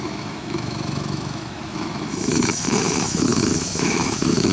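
Domestic cat purring steadily, the purr growing louder about halfway through.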